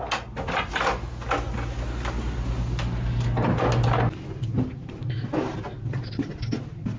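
A door being opened and shut, among footsteps and knocks from the phone being handled while walking. A steady low hum cuts off suddenly about four seconds in.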